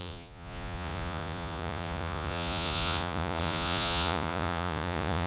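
Night-time crickets calling faintly: one steady high trill and a second, pulsing chirp about four times a second. Both come in about half a second in.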